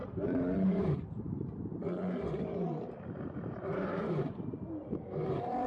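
Two male lions roaring together: a series of deep roars, each about a second long, falling in pitch, with short gaps between them.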